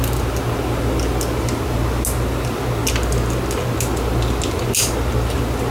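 Small plastic clicks and light ticking as a screwdriver pries at the clip-together housing of a clock's projector module, with one sharp snap about five seconds in, over a steady low hum.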